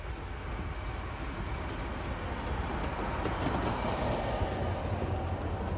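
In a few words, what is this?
train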